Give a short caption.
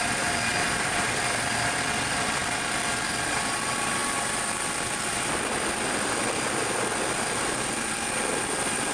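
Coast Guard HH-65 Dolphin helicopter running steadily: the twin turbine engines and rotors make a dense rushing noise with several steady whine tones.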